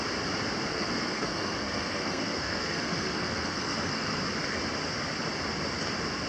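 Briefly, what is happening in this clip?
Steady rush of a mountain stream.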